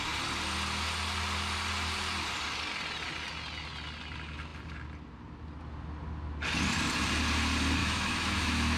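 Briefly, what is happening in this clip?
Cordless reciprocating saw running in four long bursts, its motor whine rising and falling with the trigger as it cuts through metal in the front suspension. A couple of sharp metallic knocks come in the pauses between the bursts.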